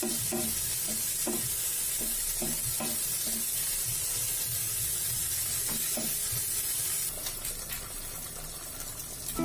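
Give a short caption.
Food sizzling in hot oil in a frying pan, with a spatula stirring and knocking against the pan.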